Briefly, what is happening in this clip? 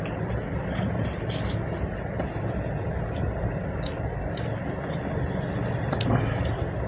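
Eating by hand: fingers mixing curry and rice on steel plates, and chewing, heard as scattered small clicks and smacks. These sit over a steady low rumble that carries through the whole time.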